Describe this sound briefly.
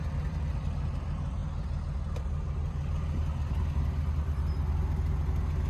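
1997 Porsche 993's air-cooled flat-six engine idling steadily.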